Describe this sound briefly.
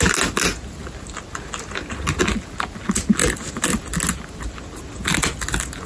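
Guinea pigs chewing and nibbling a shared snack: many small crisp crunches and clicks in irregular quick runs, with light rustling of bedding as they shift about.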